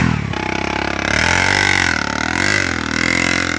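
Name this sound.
vehicle engine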